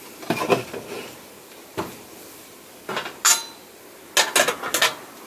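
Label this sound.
pouring liquid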